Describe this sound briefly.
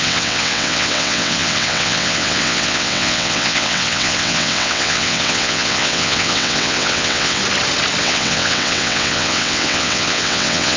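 Small waterfalls splashing steadily into a rock pond: an even rush of falling water.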